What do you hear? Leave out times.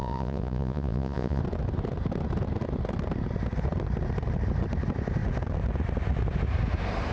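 Loud, steady road and wind noise inside a moving car as it keeps pace alongside a train.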